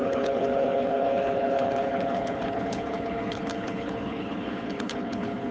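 Lionel O-gauge freight cars rolling past on three-rail track: a steady rumble of wheels with scattered sharp clicks, over a constant hum, easing slightly as the end of the train goes by.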